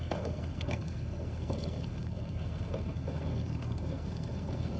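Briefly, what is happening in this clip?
A gill net being hauled by hand into a small wooden boat, water splashing and dripping off the wet mesh, over the steady low hum of an idling boat engine.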